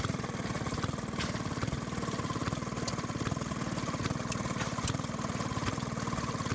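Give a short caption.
Maytag two-stroke gas engine running steadily, firing in fast, even beats, with a faint steady high whine underneath.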